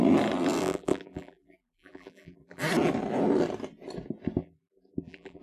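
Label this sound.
zipper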